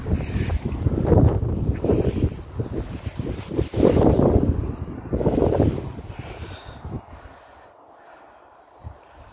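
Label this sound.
wind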